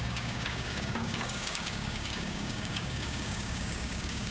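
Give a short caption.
Kubota B2650 compact tractor's diesel engine running steadily under a heavy hiss.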